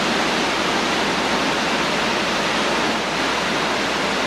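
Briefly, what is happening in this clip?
Steady rain falling, a continuous even hiss with no separate drops or thunder standing out.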